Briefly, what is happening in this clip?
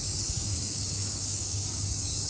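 Steady high-pitched drone of a summer cicada chorus, with crows cawing now and then.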